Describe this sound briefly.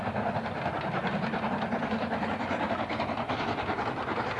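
LSWR S15 4-6-0 steam locomotive working hard as it hauls a passenger train past.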